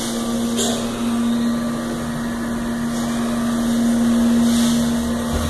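Armor holeless hydraulic elevator travelling, heard from inside the cab: a steady hum that fades out about four and a half seconds in.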